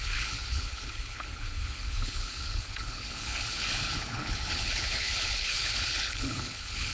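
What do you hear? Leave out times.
Skis carving and scraping over packed snow.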